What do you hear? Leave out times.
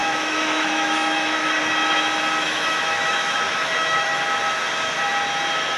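Airport apron noise of jet aircraft: a steady turbine whine with a few high tones over a broad rush.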